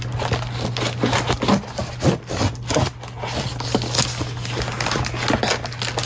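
A knife blade slitting the clear packing tape along the edge of a cardboard mailer box, with crinkling tape and cardboard and short irregular scrapes and knocks as the box is handled, over a steady low hum.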